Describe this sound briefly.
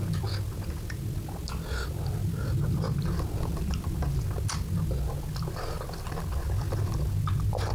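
Close-miked chewing with many small wet mouth clicks as boiled rohu fish and rice are eaten by hand.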